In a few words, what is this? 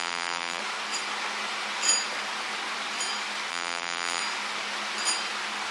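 knife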